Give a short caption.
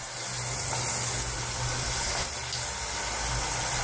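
Wontons deep-frying in a pot of oil at medium heat: a steady sizzle with fine crackling.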